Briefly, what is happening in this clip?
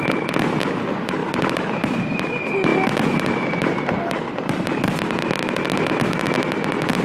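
Fireworks finale: a dense, continuous barrage of bangs and crackles.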